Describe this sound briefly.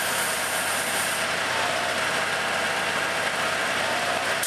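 Track tamper machine's diesel engine running steadily while the machine stands on its hydraulic jack legs.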